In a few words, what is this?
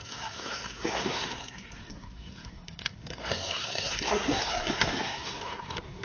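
fish splashing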